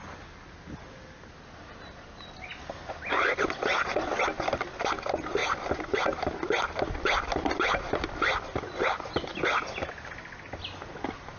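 An animal close by making a quick, irregular run of short noises, starting about three seconds in and lasting some six seconds.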